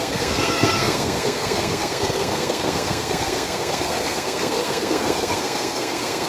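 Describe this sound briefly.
Steady wash of sea surf and wind on the microphone.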